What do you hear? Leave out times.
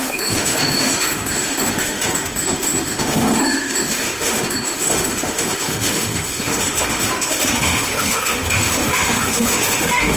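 A line of bullock carts passing close by: the bullocks' hooves clopping on the paved road, with the wooden-wheeled carts knocking and rattling as they roll.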